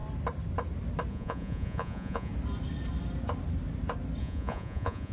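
Cleaver chopping braised meat on a thick round wooden chopping block: steady strikes about three a second, over a steady low rumble.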